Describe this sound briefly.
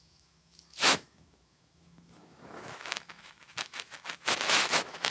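Handling noise: irregular bursts of rustling and scraping close to the microphone.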